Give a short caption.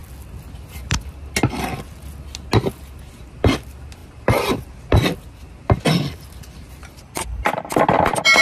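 Heavy cleaver on a wooden cutting board hand-mincing seasoned chicken.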